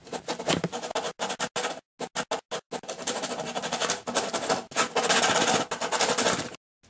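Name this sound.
pencil scribbling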